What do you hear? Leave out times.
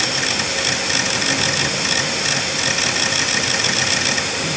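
Seagate Medalist 8630 (ST38630A) hard drive with its cover off, platters spinning with a steady high whine while the head actuator arm seeks rapidly back and forth in a fast, continuous clatter of clicks: the drive is thrashing under several large files being written to many parts of the disk at once.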